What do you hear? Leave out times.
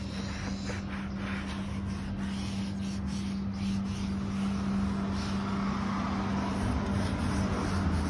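A steady low machine hum with a rumble underneath runs throughout.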